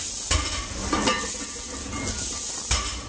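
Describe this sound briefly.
Steel chains hanging from a loaded barbell rattling and clinking as the bar is pulled in quick deadlift reps. Several sharp knocks come as the plates set down.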